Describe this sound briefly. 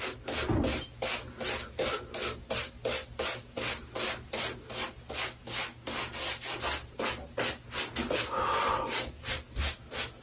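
Boar-bristle shaving brush scrubbing wet soap lather onto a bearded face.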